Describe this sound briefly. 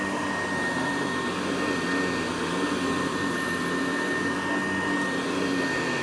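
Vintage Hoover Deluxe Model 66 upright vacuum cleaner running steadily over carpet, a high motor whine over the rush of its fan, with its motor driving a CWP brushroll.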